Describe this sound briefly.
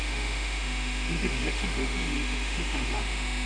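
Loud, steady electrical mains hum in the recording, with a man's lecturing voice faintly audible over it at intervals.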